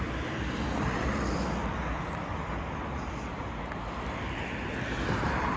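Road traffic passing on a city street: a steady rush of engines and tyres that swells and eases a little.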